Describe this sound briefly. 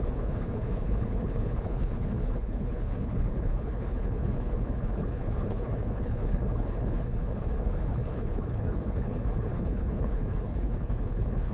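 Light aircraft's four-cylinder piston engine, a Grumman AA-5's, running steadily at low taxi power: a constant, even drone.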